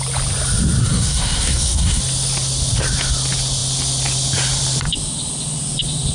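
Footsteps and rustling through wet grass with a few low thumps as a freshly caught bass is carried and landed, over a steady high insect drone. After a cut about five seconds in, short high chirps repeat about once a second.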